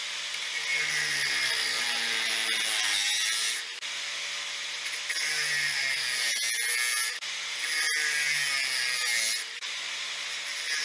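Electric angle grinder with an abrasive cut-off disc cutting a metal strip clamped in a vise. The motor whines steadily, and four times the cut grows louder and harsher as the disc bites, its pitch sagging under load, then easing off briefly between passes.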